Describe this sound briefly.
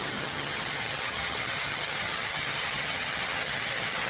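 Lionel O-27 model train with Alco diesel locomotives running steadily on its track.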